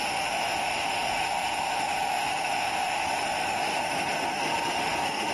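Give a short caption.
H0-scale model train running along its track, heard through a camera riding on it: a loud, steady mechanical hum with a level whine.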